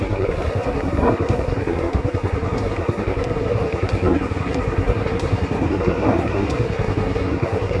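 Royal Enfield Classic 500's single-cylinder engine running steadily at low revs as the motorcycle creeps along at low speed, a fast, even pulsing.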